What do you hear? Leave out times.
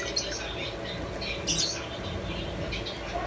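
Pot of chicken broth boiling on a gas burner, a steady hiss, with a few short high squeaks or chirps over it.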